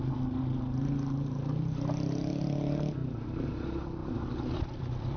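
Aveta Ranger dual-sport motorcycle engine running while being ridden. The engine note climbs for about a second and a half as the revs rise, then drops suddenly about three seconds in.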